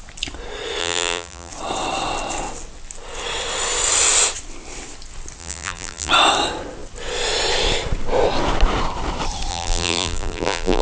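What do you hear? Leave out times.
Close-miked chewing of spicy napa cabbage kimchi wrapped around boiled pork, with crunching and wet mouth sounds.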